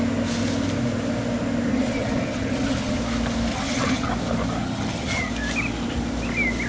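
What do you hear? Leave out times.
Leafy pruned branches rustling and crackling as a dog tugs at them and drags them over grass, over a steady low hum.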